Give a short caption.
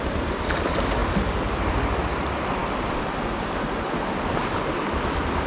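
Steady rush of flowing river water.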